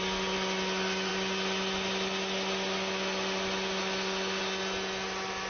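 Hand-held hair dryer running steadily, its small motor humming under the rush of air, blown into a car's engine bay to warm a cold engine so it will start.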